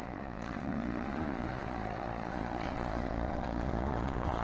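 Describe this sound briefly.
A car drives past close by.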